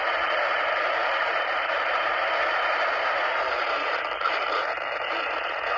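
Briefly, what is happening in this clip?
Steady static hiss from a handheld Motorola two-way radio's speaker, tuned to a weak NOAA Weather Radio broadcast.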